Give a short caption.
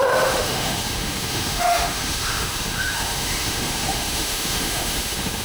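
Steady rushing hiss of a gas burner on high flame under an aluminium pressure cooker that has not yet whistled.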